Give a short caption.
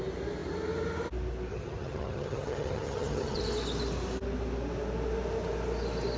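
Electric go-karts running on an indoor concrete track, their motors giving a steady whine that wavers slightly in pitch.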